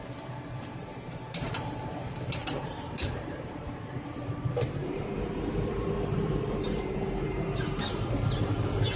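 Case IH Magnum 7140 tractor heard from inside its cab: the six-cylinder diesel engine running steadily with a low hum as it drives across stubble, over sharp squeaks and rattles from the cab, clustered about one to three seconds in and again near the end.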